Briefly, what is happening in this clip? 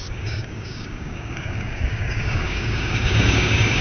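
Airflow buffeting the microphone of a camera on a flying paraglider pilot.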